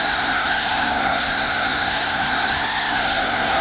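FPV drone's brushless motors and propellers whining, heard from a camera mounted on the drone itself; the whine wavers slightly up and down in pitch with the throttle.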